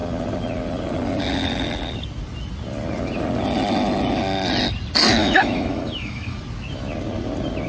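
Young Virginia opossum in a wire cage trap, growling steadily and hissing in two stretches with its mouth gaping: a defensive threat display. Two sharp, loud sounds come about five seconds in.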